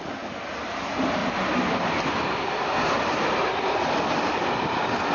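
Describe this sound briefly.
Freight trains rolling past close by, wheels clattering on the rails.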